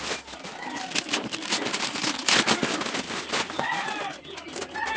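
Two short animal calls, each rising then falling in pitch, one about three and a half seconds in and one near the end, over a run of clicks and rustling.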